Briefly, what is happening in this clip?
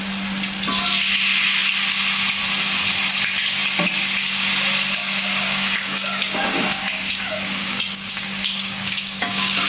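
Peanut peyek, rice-flour batter studded with peanuts and chili, sizzling as it deep-fries in hot oil in a wok.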